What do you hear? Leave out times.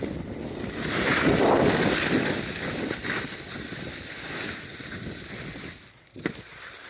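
Skis sliding over groomed snow while skiing downhill, mixed with wind rushing over the phone's microphone.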